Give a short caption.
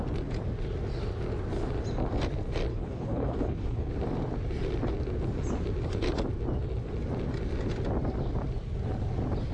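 Wind buffeting a GoPro's microphone as a steady low rumble, with scattered sharp clicks and knocks throughout.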